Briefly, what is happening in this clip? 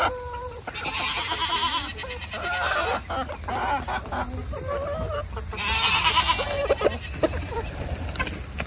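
A flock of chickens clucking and calling almost without pause while they peck at watermelon, with goats bleating among them now and then.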